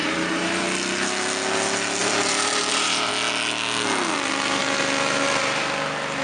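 Jeep with a loud, poorly muffled exhaust accelerating past, its engine note climbing steadily for about four seconds, then dropping sharply at a gear change and running on at a lower pitch. Loud and obnoxious.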